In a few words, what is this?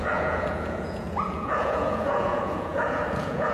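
dog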